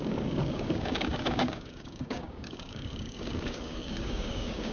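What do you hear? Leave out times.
Mountain bike descending a dirt trail: tyres crunching over the ground and the bike rattling over bumps, with wind rushing over the camera microphone.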